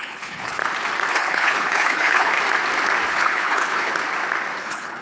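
Audience applauding. The clapping builds up about half a second in, holds steady, and dies away near the end.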